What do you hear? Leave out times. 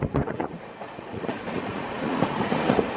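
Indian Railways passenger coach running at speed, heard at its open doorway: a continuous rumble and rush of running noise with frequent clacks of the wheels over the rail joints.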